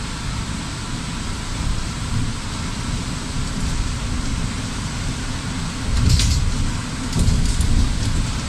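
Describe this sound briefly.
Cabin noise inside a Solaris city bus driving on a rain-soaked road: a steady low rumble from the drive and tyres on the wet surface.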